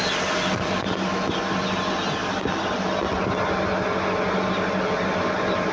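A mass of day-old chicks cheeping all at once, many overlapping high peeps, over a steady low hum. A few sharp knocks come between about a half and two and a half seconds in, typical of plastic chick crates being handled.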